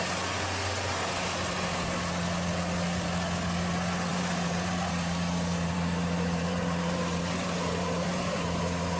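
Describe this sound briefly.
Diesel engine of a Kubota DC-70 rice combine harvester running with a steady drone as the tracked machine drives through deep mud.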